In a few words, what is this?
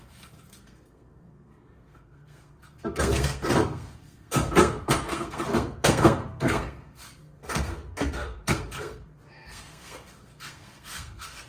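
trowel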